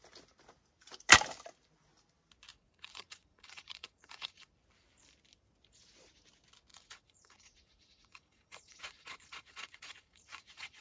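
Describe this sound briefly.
Knife blade scraping and shredding dry fibrous bark on a stone to make tinder.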